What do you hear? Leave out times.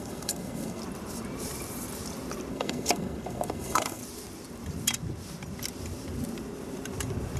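Someone rummaging in a fabric camouflage pack: cloth rustling, with a few sharp clicks and clinks as small items are handled and set down on stones, over a steady rushing background noise.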